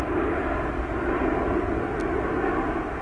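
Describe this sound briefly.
Airbus A380's four jet engines at takeoff power as the airliner climbs out after departure.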